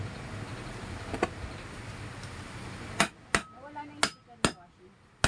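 Hammer tapping on a ceiling fan motor during assembly: about five sharp taps in the second half, some with a brief metallic ring.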